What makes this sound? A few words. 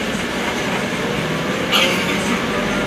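bus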